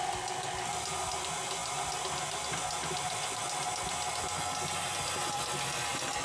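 KitchenAid tilt-head stand mixer running slowly, its motor humming steadily with a fast run of light clicks as the beater works through thick gingerbread cookie dough.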